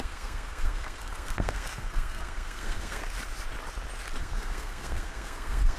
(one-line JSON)
{"title": "Trehörningsjö, vandring - Walking perspective", "date": "2010-07-18 19:22:00", "description": "Walking perspective on the small path following Husån rapids in a dense vegetation. Recording made on World Listening Day, 18th july 2010.", "latitude": "63.69", "longitude": "18.85", "altitude": "174", "timezone": "Europe/Berlin"}